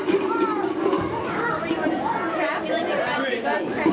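Many children's voices chattering and calling out together, overlapping and indistinct, with a hall echo and a few light clicks among them.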